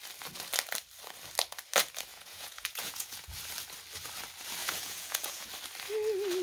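Bubble wrap being crinkled and pulled open by hands, an irregular run of crackles and rustles. Near the end a person makes a short, slightly falling vocal sound.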